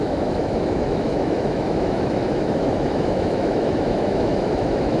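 Steady wash of sea surf and choppy water around a wading angler, with wind rumbling on the microphone.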